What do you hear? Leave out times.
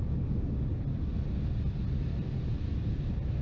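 AKT RX1 motorcycle riding steadily on a dirt road: heavy wind buffeting on the microphone over the low drone of the engine.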